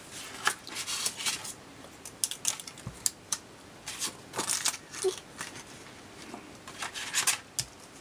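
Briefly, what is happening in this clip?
Small clear plastic letter plates and a border strip being handled and set down on a perforated plastic board: irregular light clicks and taps, with a few short scraping rustles.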